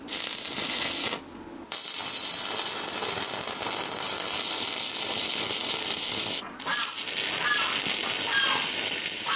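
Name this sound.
arc welder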